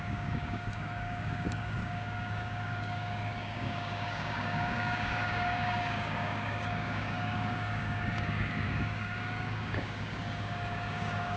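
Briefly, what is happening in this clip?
Claas Jaguar 970 self-propelled forage harvester chopping whole-crop triticale and blowing it into a trailer.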